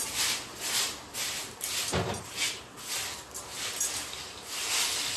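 A comb drawn repeatedly through long hair, a short swish with each stroke, a few strokes a second. One duller thump about two seconds in.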